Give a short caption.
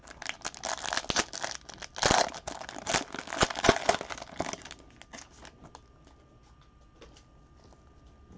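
Plastic and foil packaging on a trading-card box crinkling and tearing as it is unwrapped and opened, in irregular bursts with a few sharp clicks.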